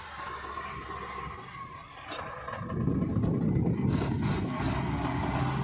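Sonalika tractor's diesel engine running steadily under load while driving a Maschio rotary tiller that churns through the soil. It grows louder about two and a half seconds in.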